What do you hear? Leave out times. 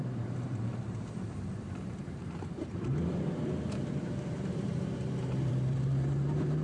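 Turbocharged Nissan RD28 2.8-litre straight-six diesel, heard inside the cab through a 3-inch exhaust with no mufflers.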